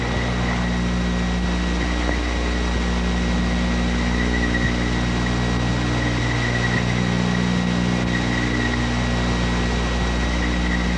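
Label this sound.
hum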